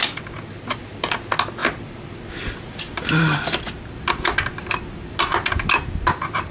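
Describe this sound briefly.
Wrench clicking and clinking against a motorcycle's swingarm chain adjuster bolt, turned in short strokes to draw the chain tight; the clicks come in irregular clusters.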